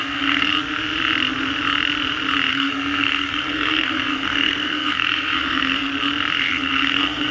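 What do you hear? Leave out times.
A dense chorus of frogs calling after a storm.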